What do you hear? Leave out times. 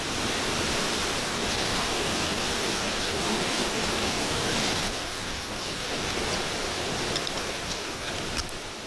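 Steady rushing water of a waterfall and creek, shifting in tone a few times.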